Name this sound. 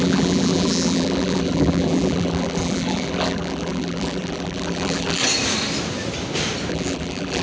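freight train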